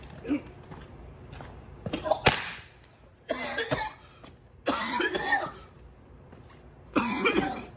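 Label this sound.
coughing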